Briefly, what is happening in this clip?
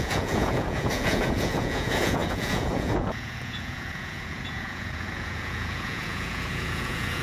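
Passenger train running, heard from on board the moving carriage: a steady rumble and clatter of the wheels on the rails.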